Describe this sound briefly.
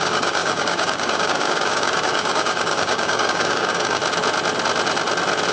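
Metal lathe running steadily with its chuck spinning while an insert tool turns down a square block of aluminium.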